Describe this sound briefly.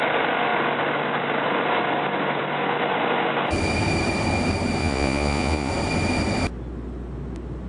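Steady, loud machinery and wind noise at sea in several blocks that change abruptly.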